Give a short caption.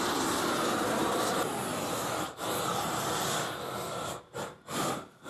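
Propane roofing torch burning with a steady rushing flame noise as it heats a roll of torch-down membrane.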